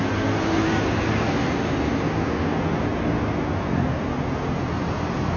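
Steady rush of road traffic, with cars driving past on the street.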